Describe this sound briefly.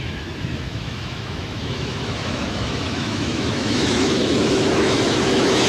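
Gulfstream G650 business jet's Rolls-Royce BR725 turbofans running at taxi power.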